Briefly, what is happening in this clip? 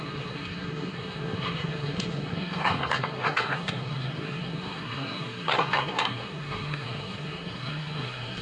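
Scattered clicks and knocks of electrical wire and pliers being handled, with a few short clusters of taps, over a steady low hum.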